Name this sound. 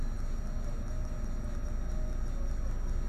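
car engine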